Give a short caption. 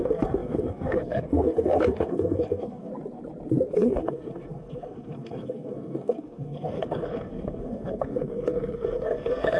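Muffled underwater rumble picked up by a submerged camera, with irregular sharp clicks and scrapes of a metal pick against granite in a crevice while sniping for gold.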